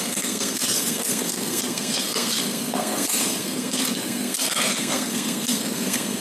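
Irregular light clicks and scrapes, a dozen or so, as a steel piston oil ring is worked onto an aluminium piston by hand, sliding over thin plastic strips laid round the piston to keep it from scratching.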